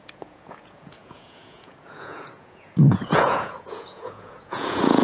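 A man's heavy sigh about halfway through, then a long, loud, rasping burp near the end, brought up by chugging fizzy cola.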